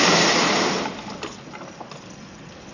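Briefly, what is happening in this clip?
Small helicopter test airframe slamming into a concrete pad in a swing-drop crash test.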